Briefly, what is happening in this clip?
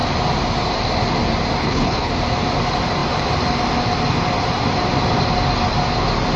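Irish Rail diesel passenger train running slowly through the station approach.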